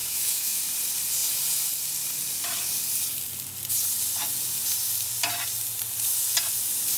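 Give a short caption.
Thick steaks sizzling on hot grill grates, a dense hiss that starts suddenly as the first steak is laid down, with scattered pops and crackles of fat.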